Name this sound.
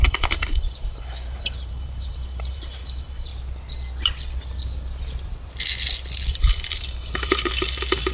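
coffee beans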